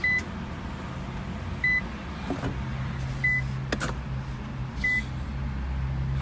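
Inside a 2014 Nissan GT-R with the ignition on, a warning chime beeps four times at even intervals. About two seconds in, a low electric hum starts and grows steadily, with scattered light clicks throughout.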